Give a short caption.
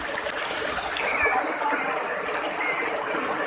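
Shallow river water running and gurgling steadily over rocks and stones.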